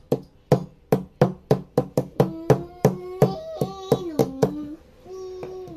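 A power MOSFET gripped in pliers is bashed against a hard block again and again to crush its plastic package: about fourteen sharp knocks, roughly three a second and quickening, stopping about two-thirds of the way through. A child's voice joins partway through and holds a note near the end.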